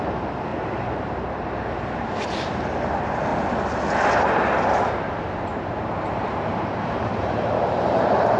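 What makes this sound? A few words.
road traffic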